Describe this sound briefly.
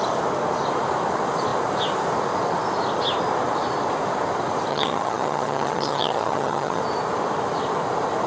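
Outdoor ambience.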